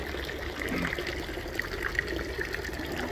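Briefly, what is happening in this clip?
Water from a street drinking fountain running steadily, a continuous trickling splash.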